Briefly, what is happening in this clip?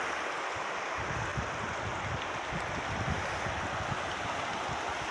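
Shallow river rushing steadily over stony riffles and rapids.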